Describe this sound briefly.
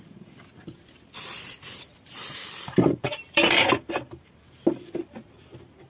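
Plywood panels being handled and fitted together into a box by hand, with scattered knocks and clacks of wood on wood and rubbing and short hissing scrapes between them.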